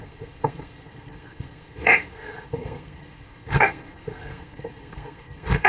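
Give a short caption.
Kitchen knife cutting small peeled potatoes on a wooden cutting board.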